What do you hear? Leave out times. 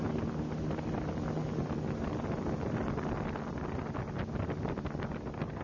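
Sea-Doo GTI LE personal watercraft running under way with a steady engine note.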